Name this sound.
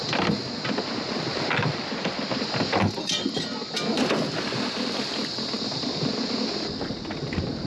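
boat deck knocks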